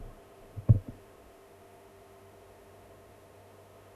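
A single low thump about a second in, preceded by a few faint clicks, then a steady electrical hum with several faint steady tones.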